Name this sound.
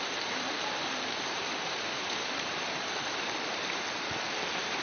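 rain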